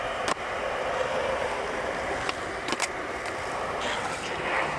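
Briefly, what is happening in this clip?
Skateboard wheels rolling on pavement, with sharp clacks of the board popping and landing several times.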